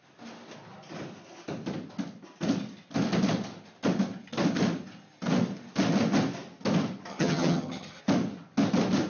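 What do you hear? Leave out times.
Galvanized metal trash cans beaten as drums by a group of players with hands and sticks, in a repeated rhythm of strikes.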